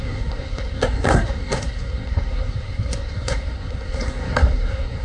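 Scattered small clicks and taps of a precision screwdriver turning the screw terminals of a wire splice connector as the wires are clamped in, the loudest about a second in, over a faint low hum.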